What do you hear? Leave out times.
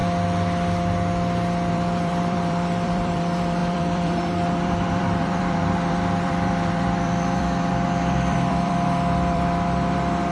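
Heavy machinery running steadily.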